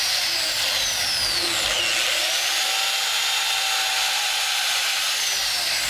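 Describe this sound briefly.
Handheld electric drill boring holes through a wine barrel's metal bands into the wooden staves. The motor whines up to speed and its pitch dips and rises as it is worked.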